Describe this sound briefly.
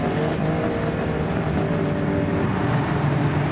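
Drag-race cars running at the starting line with short throttle blips.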